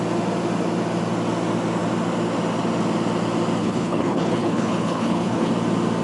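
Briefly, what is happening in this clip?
Steady drone of an aircraft's engine and propeller heard from inside the cabin, holding one even pitch and level throughout.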